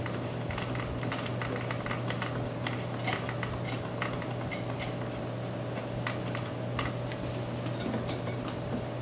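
Light, irregular metal clicks and ticks as fingers turn the mounting thumb screws to tighten down a Koolance CPU-370 water block, over a steady low hum.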